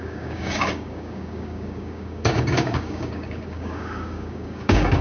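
Cast-iron skillet and oven door being handled: a clunk with a short rattle about two and a half seconds in, then a louder, deeper thump near the end as the oven door is shut.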